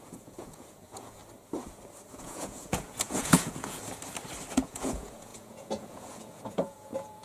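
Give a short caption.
Scattered light thumps, taps and rustles of two cats scampering and play-fighting on a rug.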